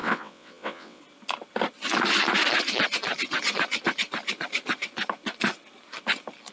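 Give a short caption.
Screwdriver driving a long screw into the sheet-metal case of a VCR power supply. A few separate clicks come first.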